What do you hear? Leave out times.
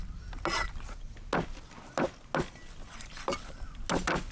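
Meat cleavers chopping raw chicken on round wooden chopping blocks.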